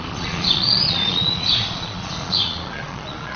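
Wild birds chirping: a short high call repeated about once a second, with a longer whistled note that falls in pitch about half a second in.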